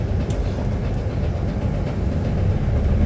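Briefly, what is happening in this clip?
Interior sound of an Alexander Dennis Enviro 400H hybrid double-decker bus on the move, heard from the upper deck: a steady low rumble that swells and eases with the driving, with scattered small rattles and clicks from the body.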